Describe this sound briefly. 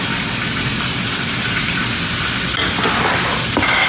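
Four sharp clicks.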